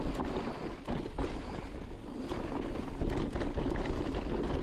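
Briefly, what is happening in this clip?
Electric mountain bike riding down a dirt trail: tyres rolling over dirt, roots and stones, with a constant clatter of knocks and rattles from the bike as it hits bumps.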